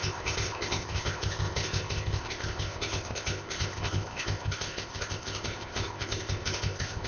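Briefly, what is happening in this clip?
Harley-Davidson Shovelhead V-twin idling, with a fast clatter and rattle from the exposed 1½-inch BDL open belt primary drive and clutch; the owner is unsure whether this noise is normal or whether the idle is set too low and is straining the engine.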